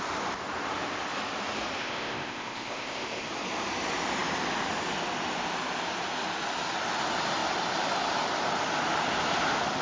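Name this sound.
ocean waves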